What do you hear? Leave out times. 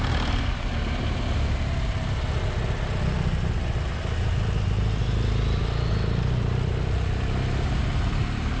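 Motorcycle engine running steadily under way, a continuous low drone with steady road and wind noise.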